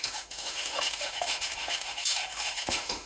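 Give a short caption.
Wire whisk stirring a thickening flour-and-broth sauce in a non-stick pot, its wires scraping through the sauce and ticking against the pan.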